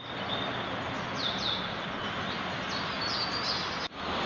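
Steady outdoor background noise with small birds chirping: a couple of short high chirps falling in pitch about one and a half seconds in, and a few more shortly before the end.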